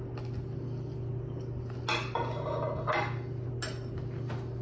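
A metal fork clinking against a plate twice, about two and three seconds in, the second clink the loudest, with a lighter tick just after, over a steady low hum.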